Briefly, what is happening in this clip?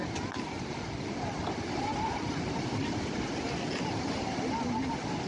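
Steady rushing roar of a fast, churning mountain river in full flow, with a few sharp clacks of stones being knocked together as rocks are moved at the water's edge.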